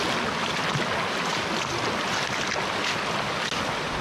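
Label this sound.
waterfall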